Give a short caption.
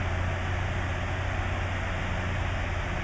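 Loram rail grinder grinding the rails under power: a steady, dense grinding noise over a low engine hum, slowly getting quieter as the train moves away.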